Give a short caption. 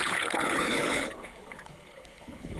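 A scuba diver breathing through a regulator underwater.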